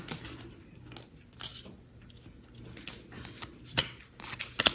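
Stack of trading cards being thumbed through, card edges sliding and flicking with soft scrapes and scattered small clicks, two sharper clicks near the end.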